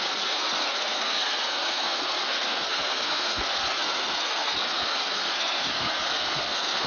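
A creek and a small waterfall pouring over limestone and tufa ledges: a steady rush of falling and tumbling water.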